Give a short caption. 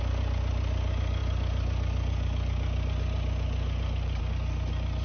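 Lull telehandler's diesel engine idling steadily.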